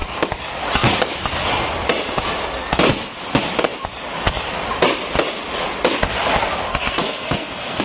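Aerial fireworks display: shells bursting one after another in a rapid string of sharp bangs, two or three a second, with the heaviest boom about two and a half seconds in.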